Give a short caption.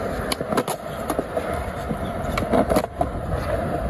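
Skateboard wheels rolling over concrete, a continuous rough rumble with short sharp clicks here and there.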